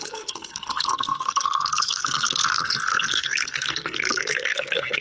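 Water being poured into a container: a steady splashing, gurgling stream whose pitch creeps slowly upward as it fills.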